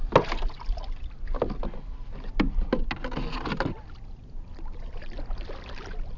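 Knocks and rattles of gear being handled on a plastic sit-on-top fishing kayak, several sharp knocks in the first half, over a steady low rumble of wind on the microphone.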